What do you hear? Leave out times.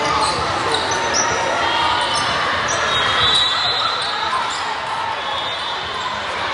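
Indoor volleyball rally in a large, echoing gym: the ball being struck and bouncing, sneakers squeaking on the hardwood court, and a steady chatter of players' calls and spectators' voices.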